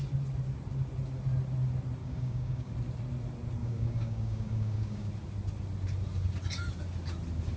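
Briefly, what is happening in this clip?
Shanghai Transrapid maglev train heard from inside the carriage as it slows into the station: a low hum that slowly falls in pitch.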